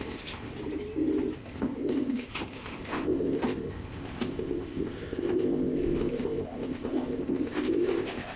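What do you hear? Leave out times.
Many domestic pigeons cooing together in a low, overlapping chorus, with scattered faint clicks.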